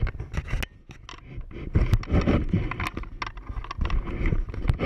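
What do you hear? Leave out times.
Close-up handling noise of plastic interior trim at the van's roof.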